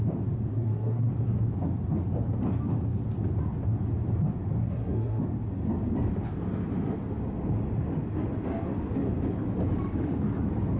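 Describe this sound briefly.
JR West 103 series electric train running along the track: a steady low rumble of wheels on rails, with faint scattered clicks.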